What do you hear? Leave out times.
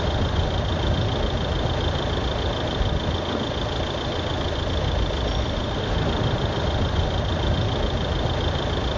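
Steady road and engine noise of a moving motor vehicle.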